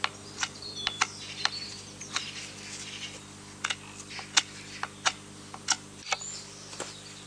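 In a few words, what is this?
wood carving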